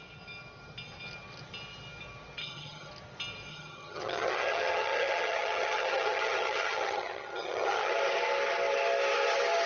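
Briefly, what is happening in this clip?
The six-chime steam whistle of Reading & Northern No. 425, a Baldwin 4-6-2 Pacific steam locomotive, sounds two long blasts as the train approaches.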